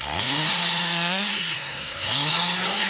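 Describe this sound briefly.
Stihl two-stroke chainsaw cutting limb firewood.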